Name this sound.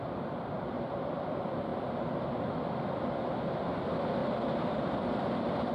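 freight train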